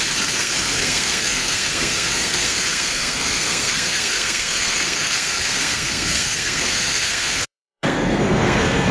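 Typhoon wind and driving rain: a loud, steady rush of noise. It breaks off briefly about seven and a half seconds in and comes back with a heavier low rumble.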